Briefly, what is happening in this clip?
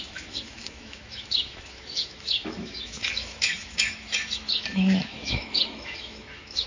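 Small birds chirping repeatedly.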